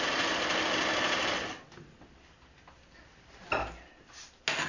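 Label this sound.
machine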